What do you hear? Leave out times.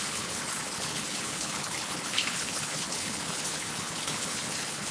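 Steady rain falling: a continuous hiss with louder individual drops pattering here and there.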